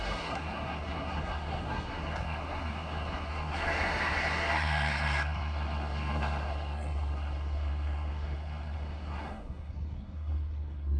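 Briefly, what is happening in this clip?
Metal lathe threading a steel bolt: light clicks and knocks over a low motor hum.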